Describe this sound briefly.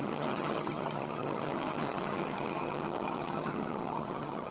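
A miniature 4-8-4 steam locomotive hauling a train of passenger coaches approaches, passes close by and moves away.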